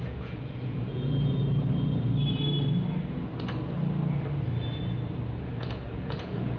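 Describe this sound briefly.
Computer mouse clicking on a DVR's on-screen keyboard while a security code is entered: several short, sharp clicks at irregular intervals over a faint low hum.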